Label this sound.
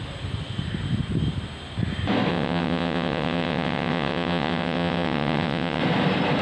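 noise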